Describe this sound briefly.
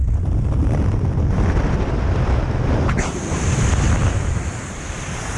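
Wind rushing over a camera microphone in tandem skydiving freefall, a dense low rumble.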